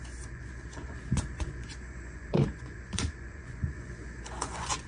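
Hands handling trading cards and a plastic card sleeve: a few sharp clicks and taps, the loudest about halfway through, with a light rustle near the end.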